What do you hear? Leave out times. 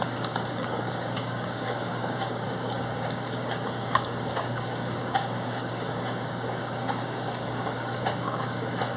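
A Carolina Dog gnawing a frozen beef knuckle bone: irregular clicks and scrapes of teeth on bone.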